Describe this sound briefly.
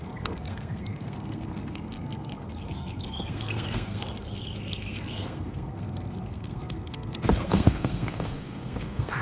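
American mink eating meat, its chewing heard as a dense run of fine wet clicks.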